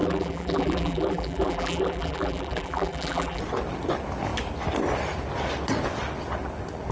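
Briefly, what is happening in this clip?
Mouth sounds of a person eating pakhala bhat (rice soaked in water) by hand: chewing with wet clicks and lip smacks, a few louder than the rest.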